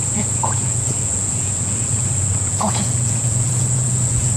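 Steady high chirring of crickets, with two short clucks from chickens, about half a second in and again near three seconds.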